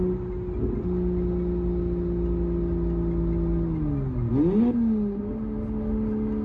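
BMW N54 inline-six with a big single turbo, heard from inside the cabin while driving on the highway: a steady engine note that dips sharply and swings back up about four seconds in, then climbs slowly as the car pulls.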